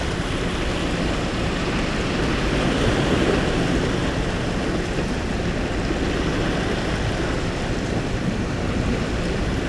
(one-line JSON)
{"title": "late aftrenoon sea, Novigrad - while reading, silently", "date": "2014-07-14 17:08:00", "description": "storm approaching, sea waves, crustaceans, book leaves", "latitude": "45.32", "longitude": "13.55", "timezone": "Europe/Zagreb"}